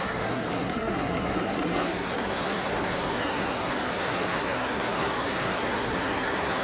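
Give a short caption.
Loud, steady rushing of air and the twin 90 mm electric ducted fans of a large foam radio-controlled jet in flight, picked up by a camera on the jet's nose, so the wind beats on the microphone.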